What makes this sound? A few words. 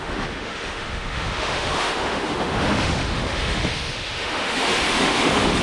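ocean waves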